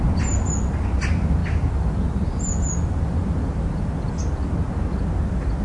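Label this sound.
bird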